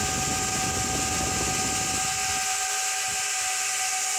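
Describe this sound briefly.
IBM rack server's cooling fans running hard during boot, a steady rushing hiss with several constant whining tones.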